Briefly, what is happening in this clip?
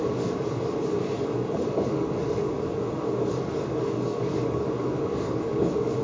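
Dry-erase marker writing on a whiteboard: short scratchy strokes.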